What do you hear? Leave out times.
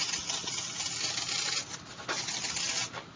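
Aerosol can of brake parts cleaner spraying onto an engine block's deck.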